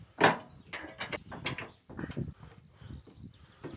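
Clanks and knocks of a steel tipping-trailer tailgate being handled at its chain and latch, a sharp knock about half a second in and a few more within the next second or so.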